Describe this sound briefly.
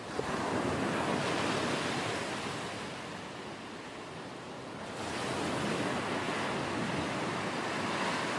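Sea surf breaking and washing up a sandy beach.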